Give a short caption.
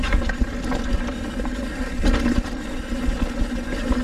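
Trek Roscoe 8 hardtail mountain bike rolling fast down a rocky dirt trail: continuous tyre rumble and a steady hum, broken by frequent knocks and rattles as it hits rocks.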